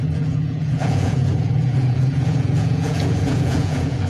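A steady low mechanical hum, like a motor running nearby, with faint clicks and rustles of food being picked from a styrofoam tray.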